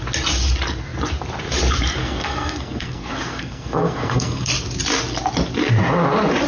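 Close-miked eating: a fork scooping taco salad, then mouthfuls crunched and chewed, with crisp tortilla chips giving short crackly crunches, busiest after a big bite about four seconds in.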